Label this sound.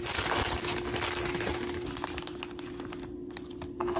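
plastic bag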